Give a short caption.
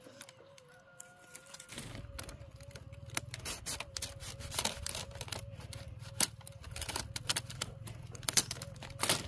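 Split bamboo strips being handled and laid out on bare dirt: scattered light clicks and knocks as strips are picked up, tapped and set against each other.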